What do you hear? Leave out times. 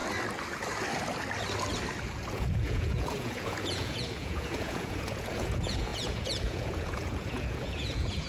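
Legs wading through knee-deep floodwater, sloshing and splashing with each stride, with a few short low thumps.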